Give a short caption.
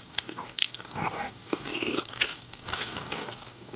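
Close-miked chewing of French fries dipped in ketchup, with many sharp, irregular mouth clicks and smacks.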